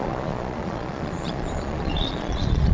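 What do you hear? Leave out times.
A 22000 class ICR diesel multiple unit fading into the distance.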